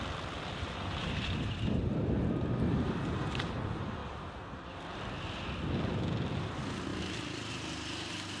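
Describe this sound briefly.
Vermeer FT300 forestry tractor running under load, its drum mulcher head grinding through trees and brush. The shredding swells loudly several times as the head bites into wood.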